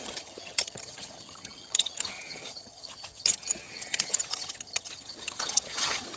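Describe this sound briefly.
Dry forest leaf litter and twigs crackling and rustling, with scattered sharp snaps at irregular intervals.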